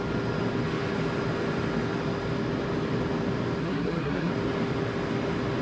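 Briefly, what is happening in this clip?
High-velocity pet dryer blower running steadily: a constant motor drone with a steady hum.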